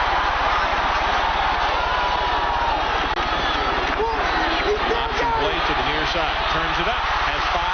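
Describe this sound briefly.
Large stadium crowd cheering and shouting, a dense steady din of many voices.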